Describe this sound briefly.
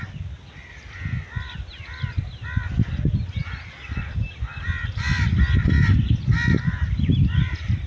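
Birds calling over and over in short, harsh notes, several at a time, over a low gusting rumble.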